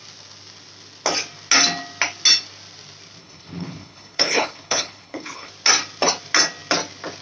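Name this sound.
spoon in pan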